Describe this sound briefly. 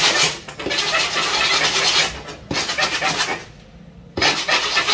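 A scrub brush scrubbing an Adidas Yeezy Boost 350 Zebra sneaker in quick back-and-forth strokes. The strokes come in spurts with several short pauses.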